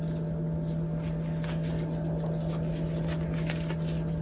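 A steady low electrical hum, with faint rustling and soft scratchy handling noises as fabric dog booties are pulled off a small dog's paws.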